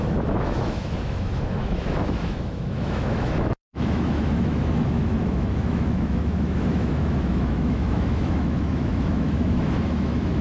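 Wind buffeting the microphone and water rushing in the wake of a boat under way, over the steady low drone of the boat's engine. The sound cuts out briefly about three and a half seconds in, and the low drone is steadier after it.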